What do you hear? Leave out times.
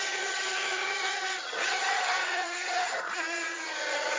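Nitro Star F4.6 two-stroke glow engine of a 1/8-scale HPI Nitro Trophy 4.6 truggy running at high revs as the car is driven hard, the throttle eased and reopened so the pitch dips and climbs again.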